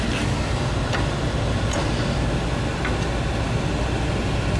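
A few separate sharp metal clicks and clinks, about four in five seconds, from hand tools working on the forklift's front end, over a steady low hum.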